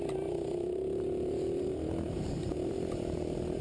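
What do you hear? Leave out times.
A 65cc dirt bike's two-stroke engine running hard at high revs, heard from the rider's helmet. The pitch holds high and wavers slightly as the throttle is worked on the trail.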